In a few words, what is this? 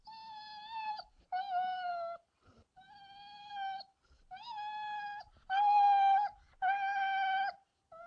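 dog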